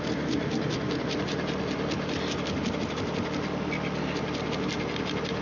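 The back of a fillet knife scraping scales off a rainbow runner: quick, repeated rasping strokes, several a second. A steady mechanical hum runs underneath.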